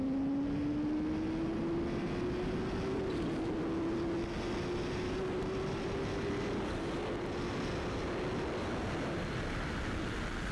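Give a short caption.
Kawasaki Ninja H2's supercharged inline-four accelerating hard at high throttle on the highway.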